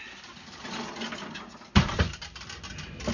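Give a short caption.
Walk-behind gas lawn mower pushed with its engine off, its wheels and frame rolling and rattling up to the shed doorway.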